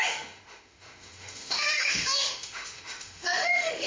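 Wobble Wag Giggle Ball's internal noise tubes giggling as the ball rolls: several short warbling bursts that rise and fall in pitch, at the start, about halfway and again near the end.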